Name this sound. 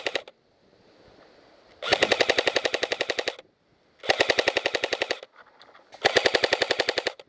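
airsoft gun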